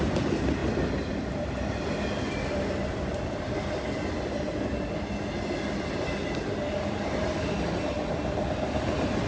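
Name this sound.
freight train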